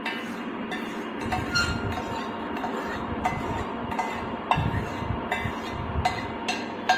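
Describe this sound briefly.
A metal spoon scraping and tapping against the inside of a metal pan while melted crayon wax is poured out of it: frequent irregular clinks, some ringing briefly.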